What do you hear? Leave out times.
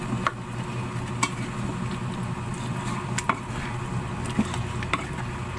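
Fried pork belly simmering in sauce in a pan.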